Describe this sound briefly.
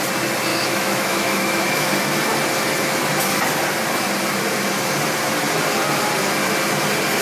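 Roll-slitting machine running steadily while cutting a mother roll into narrower rolls: a continuous whirring hum with a faint constant whine and a few light clicks.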